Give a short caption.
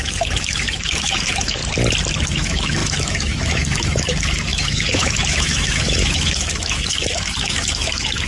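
Water trickling and splashing steadily into a koi pond: an even, unbroken trickle with small drips and splashes scattered through it.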